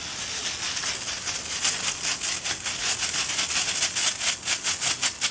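Small ground firework burning: a steady hiss of spraying sparks, with rapid crackling pops at several a second that set in about a second in and grow stronger.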